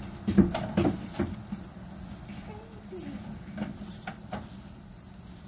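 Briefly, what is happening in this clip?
Sparrow nestlings begging in the nest.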